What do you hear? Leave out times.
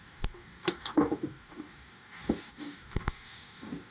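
Cloth rag rubbing linseed oil into a wooden box in short strokes.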